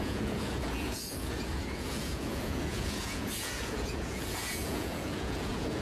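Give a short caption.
Boxcars and refrigerator cars of a freight train rolling past close by: a loud, steady rumble of steel wheels on rail, with irregular rattles and clanks from the cars.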